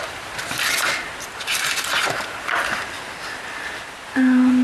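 Plastic sticker sheets crackling and rustling as they are shuffled by hand, with a couple of sharp crinkles. Near the end a person hums one steady, held note.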